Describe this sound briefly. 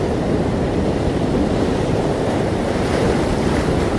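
Ocean surf breaking and washing up over sand and around rocks.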